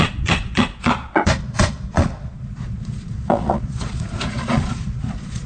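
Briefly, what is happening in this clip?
A hammer nailing split wooden slats to a batten.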